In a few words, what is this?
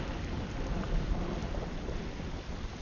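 ambulance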